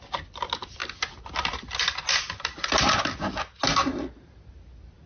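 Light plastic clicks and taps, then a few louder knocks as a robot vacuum's dustbin is handled and slid back into its compartment; the sounds stop about three-quarters of the way through.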